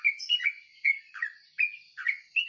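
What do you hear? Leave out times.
Yellow-vented bulbul (trucuk) singing.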